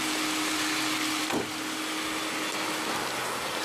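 A car door slammed shut once, about one and a half seconds in, over a steady hum.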